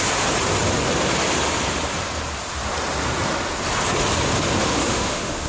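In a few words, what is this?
surf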